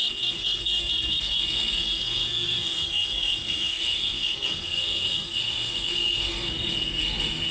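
Traffic of a group of motorcycles riding ahead, heard as a low rumble under a steady high-pitched whine. In the first second and a half the whine is broken into a quick run of about eight short pulses, about five a second.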